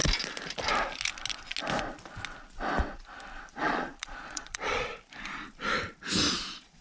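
A mountaineer's heavy, rapid breathing from hard exertion at high altitude, about one loud breath a second. A few sharp clicks and knocks from climbing gear come near the start.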